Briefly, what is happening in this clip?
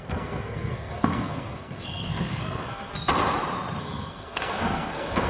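Handball rally in a four-wall court: a rubber handball smacks sharply off gloved hands.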